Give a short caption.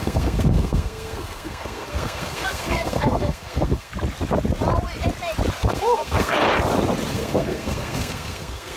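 Wind buffeting the phone's microphone and waves washing against the hull of a sailboat under way.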